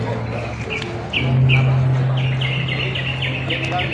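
A bird calling in a series of short, quick chirps. They start sparse about a second in and then come about five a second. A steady low hum runs underneath.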